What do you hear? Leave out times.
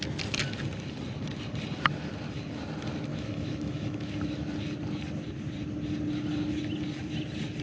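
A rod cast: a sharp swish.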